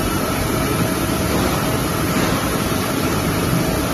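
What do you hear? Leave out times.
Bevel gear lapping machine running steadily: a constant mechanical hum with a few faint steady tones over it.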